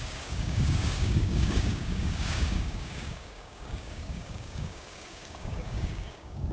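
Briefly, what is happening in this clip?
Wind buffeting the microphone in uneven gusts.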